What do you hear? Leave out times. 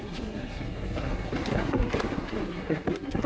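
Santa Cruz Megatower full-suspension mountain bike ridden down a dry, dusty dirt singletrack: tyres rolling and crunching over the trail.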